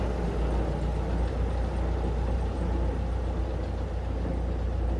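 Engine of a small ex-Bord na Móna narrow-gauge diesel locomotive running steadily as it moves along the track, a constant low drone.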